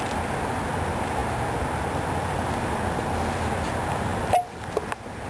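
Steady low rumbling noise on the camcorder's microphone. It cuts off abruptly with a click about four seconds in and is much quieter after that.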